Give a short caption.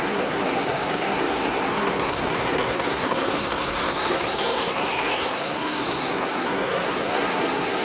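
Go-kart engine running under load, its pitch rising and falling as it speeds up and slows, with tyres squealing in short bursts several times.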